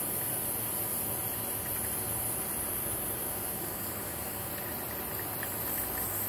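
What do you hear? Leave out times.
Aerosol spray-paint can hissing as paint is sprayed onto a panel, in long sprays broken by several short pauses.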